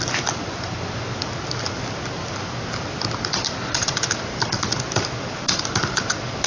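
Typing on a computer keyboard: a few keystrokes right at the start, a pause of about three seconds, then a run of uneven key clicks in the second half.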